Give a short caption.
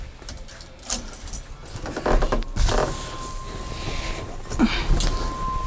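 Keys jangling, with scattered knocks and clicks from handling things around the truck.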